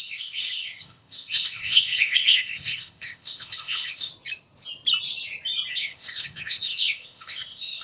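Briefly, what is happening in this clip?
Caged red-whiskered bulbuls singing: quick chattering, warbling phrases one after another with only brief pauses.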